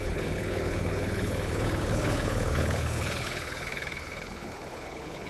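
Miniature ride-on toy train passing close by on its track, a low running rumble that builds to its loudest about two and a half seconds in as the locomotive and carriages go by, then fades.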